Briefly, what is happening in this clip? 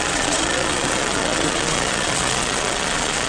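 Street ambience: a motor vehicle engine running, with indistinct voices of people nearby.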